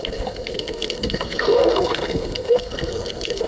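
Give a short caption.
Muffled underwater water noise heard through a submerged camera.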